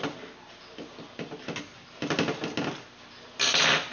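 Small clicks and rattles of hard plastic toy-robot parts being handled and unscrewed with a small screwdriver, with a quick run of clicks a little past two seconds in and a louder short rasp near the end.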